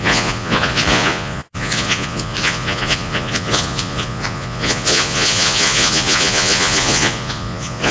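Plastic flour packet crinkling and rustling in the hand as cornstarch is shaken out of it into a bowl of wheat flour, the crackling busiest a little past the middle.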